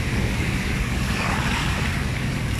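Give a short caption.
Small waves washing up a sandy beach.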